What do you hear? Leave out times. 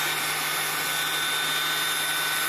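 Polymake 400 W electric hand blower running at full speed: a steady high motor whine over the rush of air.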